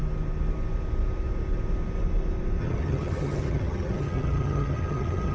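Cab interior of a fully electric refuse truck accelerating with the pedal floored: a deep, even rumble with a steady electric-drive whine running through it.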